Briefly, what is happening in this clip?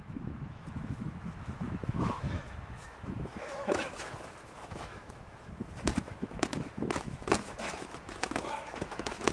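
Padded boxing gloves smacking against bare skin and gloves, and feet scuffling and stepping on dry grass and leaves, in an irregular run of short sharp knocks.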